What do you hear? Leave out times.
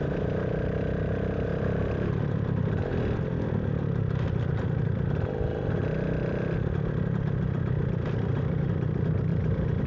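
Motorcycle engine running steadily.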